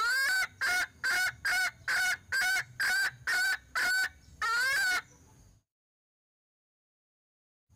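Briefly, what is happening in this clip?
Junglefowl hen's 'bekikuk' call, used as a lure to draw in a male.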